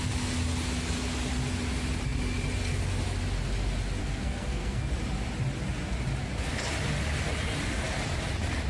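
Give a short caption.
City street traffic on rain-wet roads: car engines rumbling and the hiss of noise from the street.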